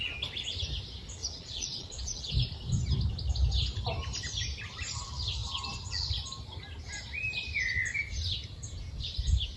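Several birds chirping and calling continuously, with one longer, level-pitched call about seven and a half seconds in. A faint, uneven low rumble runs underneath and swells briefly a few times.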